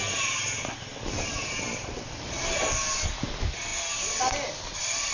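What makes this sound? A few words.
cicada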